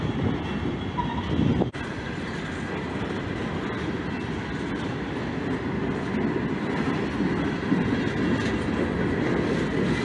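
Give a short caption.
Loaded coal hopper cars rolling past on the rails with wheel noise and brief wheel squeals.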